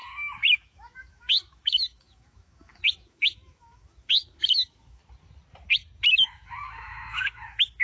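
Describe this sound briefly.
Red-whiskered bulbul singing.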